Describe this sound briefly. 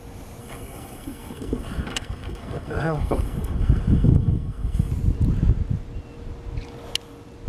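Wind buffeting the microphone in uneven gusts.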